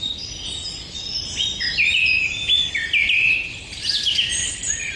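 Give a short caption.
Birds singing and calling.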